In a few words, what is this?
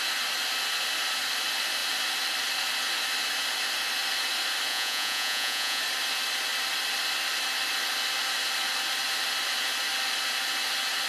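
heat gun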